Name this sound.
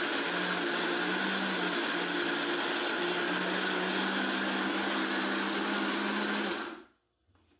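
blender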